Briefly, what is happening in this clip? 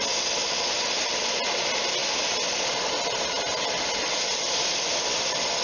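Belt grinder running, with a steel knife blade held against the abrasive belt at the contact wheel.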